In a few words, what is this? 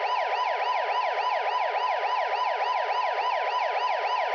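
police siren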